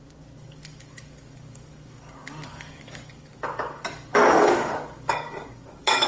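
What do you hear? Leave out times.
A glass sauce jar clinking and knocking against a glass baking dish as the last spaghetti sauce is emptied out.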